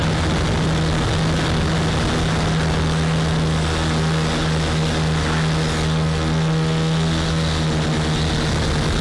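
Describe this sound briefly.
Lazair ultralight's engines and propellers running steadily in level flight, a loud, even drone.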